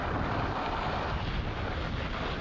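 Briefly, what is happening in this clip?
Wind buffeting a GoPro 11's microphone while skiing downhill, over the hiss and scrape of skis on groomed snow that swells and fades with the turns.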